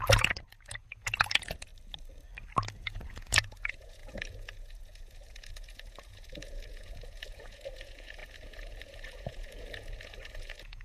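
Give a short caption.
Water sloshing and gurgling around the microphone, with a few sudden louder splashes.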